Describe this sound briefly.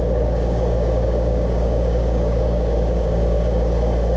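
Cessna 172's piston engine and propeller droning steadily, heard from inside the cockpit.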